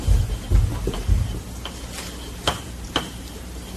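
Chalk writing on a blackboard: a string of irregularly spaced sharp taps and clicks as letters are stroked onto the board, with a few dull low thumps in the first half.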